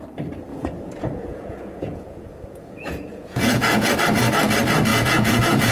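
Hand saw cutting through a wooden board in quick, even strokes, starting about three seconds in. Before that there are only a few light handling knocks.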